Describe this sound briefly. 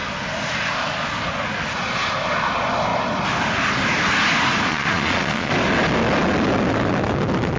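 F-16 fighter jet's engine running at high power as the jet accelerates down the runway on its takeoff run, the noise growing steadily louder.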